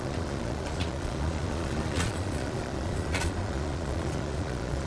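Sunset Limited passenger train running along the track, heard from inside the car as a steady low running noise with a few sharp clicks about a second apart in the first half.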